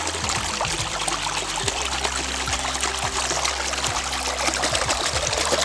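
Water running and trickling steadily along a shallow earthen irrigation channel, fed from a spring-fed pond.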